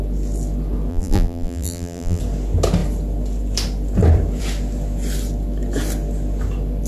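A few light clicks and taps as a banana is sliced with a knife into a plastic blender jar, pieces dropping in, with one louder thump about three and a half seconds in.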